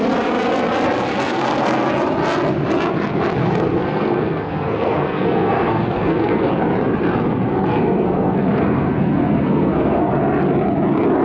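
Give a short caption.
The twin turbofan engines of a Mitsubishi F-15J fighter jet making a loud, steady jet noise as it manoeuvres overhead.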